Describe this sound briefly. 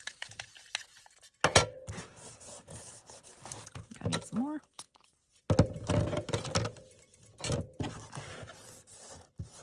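A round foam ink-blending tool dabbed in a tin of colour and rubbed along the edges of paper, with paper being handled and smoothed and irregular knocks of the tool and tin on the table.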